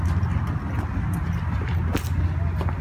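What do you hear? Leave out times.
A toddler's quick, light footsteps on brick pavers: a run of small irregular taps.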